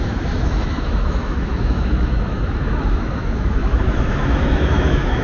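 Steady road traffic rumble, with vehicles passing along the bridge.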